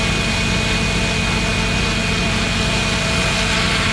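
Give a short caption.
XLPower radio-controlled helicopter running steadily as it lifts off and hovers, its rotor and drive giving a constant whine and hum.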